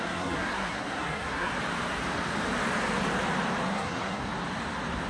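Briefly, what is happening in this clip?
Road traffic: a steady wash of engine and tyre noise from cars on a multi-lane road, with single passing cars swelling louder a few times.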